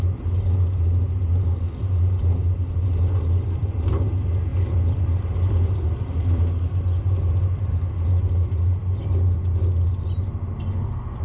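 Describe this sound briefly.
Steady low rumble of a vehicle in motion, with road noise and no pauses.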